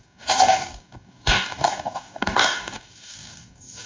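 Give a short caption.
Hands handling small plastic slime add-in containers: scattered sharp clicks and snaps of plastic.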